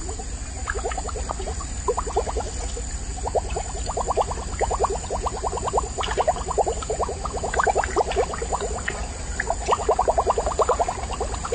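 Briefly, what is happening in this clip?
Lure being reeled in on a baitcasting reel.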